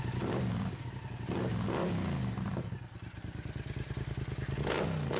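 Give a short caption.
A 2015 Yamaha FZ-07's 689 cc parallel-twin, fitted with an aftermarket Yoshimura exhaust, is started with the key.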